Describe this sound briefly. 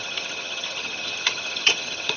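Small screwdriver driving a tiny screw into a plastic model dashboard part.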